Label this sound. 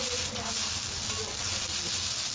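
griddle frying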